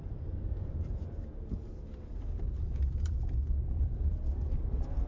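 Car being driven on a wet track: a steady low rumble of engine and road noise, with the engine note climbing about four and a half seconds in.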